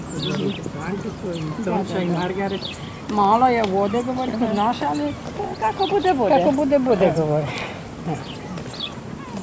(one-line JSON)
{"title": "sheep crickets birds seagull ppl", "latitude": "44.43", "longitude": "15.06", "altitude": "-1", "timezone": "Europe/Berlin"}